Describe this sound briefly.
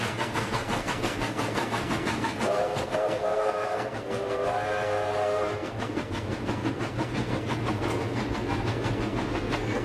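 Railway carriage wheels clicking rapidly over the rail joints as the train passes close by.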